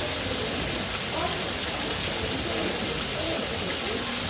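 Indistinct chatter of a crowd of visitors over a steady rushing hiss, with no single voice standing out.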